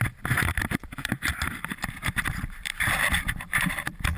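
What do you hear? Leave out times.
Snowmobile riding through deep snow, heard muffled through a helmet-mounted action camera: a dense rumble with many rapid knocks and bumps.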